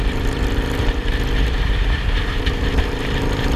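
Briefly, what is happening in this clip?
Twin-cylinder cruiser motorcycle engine running at road speed, heard from the handlebars with a heavy low rumble of wind and road noise.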